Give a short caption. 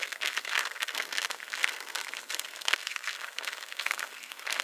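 Plastic zip-lock bag crinkling in irregular crackles as flour-and-water dough is kneaded inside it by hand.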